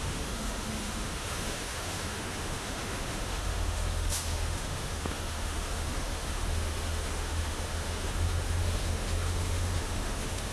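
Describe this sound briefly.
Steady heavy rain falling and splashing on a wet city street, over a low rumble that swells and eases.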